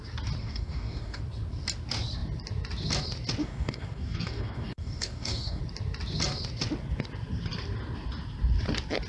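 Scattered clicks and knocks of a cabin door being opened and handled, over a low steady rumble.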